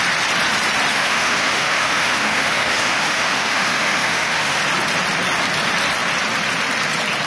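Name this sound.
applause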